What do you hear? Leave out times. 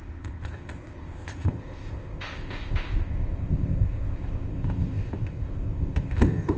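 Sharp wood chisel paring away timber by hand.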